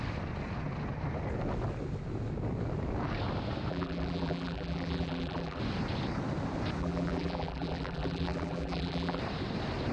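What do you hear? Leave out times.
Heavy wind noise buffeting the microphone of a GoPro Hero5 Black mounted outside a moving car: a loud, steady rushing with a deep rumble underneath.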